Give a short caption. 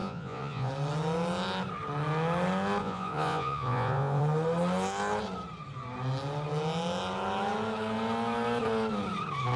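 Car engine revving up and down over and over with tyres squealing as the car spins donuts.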